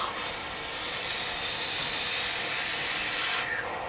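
A long draw on the Immortalizer rebuildable dripping atomizer, its single coil wicked with cotton: a steady hiss of air and vapour pulled through the firing coil, lasting about three seconds and stopping just before the end.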